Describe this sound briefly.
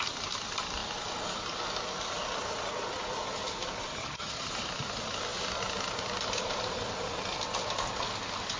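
Homemade garden-scale locotractor running on transformer power with its petrol engine off: the electric drive motor whirs steadily as it rolls along the track, with a few sharp clicks and a steady hiss underneath.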